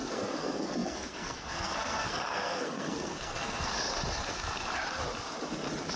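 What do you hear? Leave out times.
Wind buffeting the microphone and skis hissing over snow during a downhill ski run.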